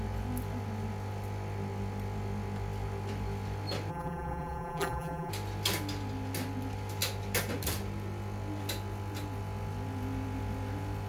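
Steady low electrical hum, with several light clicks and taps midway as a power-supply circuit board is handled and worked on with a tool.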